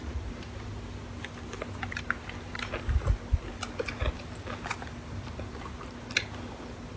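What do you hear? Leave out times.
Close-miked chewing of fast-food burgers by two people, with irregular small mouth clicks and bites.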